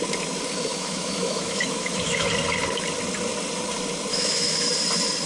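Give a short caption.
Scuba diving underwater, with regulator breathing and exhaled bubbles.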